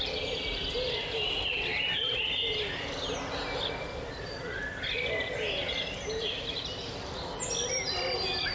Seigy, France - Spring atmosphere
Seigy, clearing wood oriented, late day with many nice birds
by F Fayard - PostProdChahut
Sound Device 633, MS Neuman KM 140-KM120